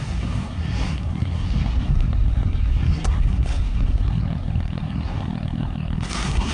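Low, steady wind rumble on the microphone, with a single sharp click about three seconds in and a hissing rush starting near the end.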